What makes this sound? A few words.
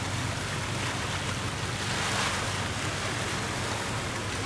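waves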